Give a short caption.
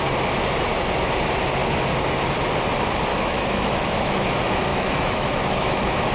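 Steady mechanical drone: an even hiss with a low hum underneath, holding level without a break.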